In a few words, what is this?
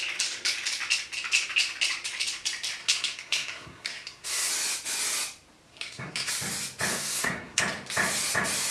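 spray can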